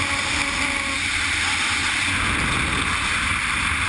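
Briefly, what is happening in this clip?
Freefall wind rushing across the microphone of a skydiver's camera: a loud, steady roar of air.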